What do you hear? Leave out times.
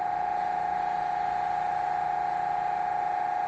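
Electric pressure washer running steadily with a high-pitched, unchanging whine.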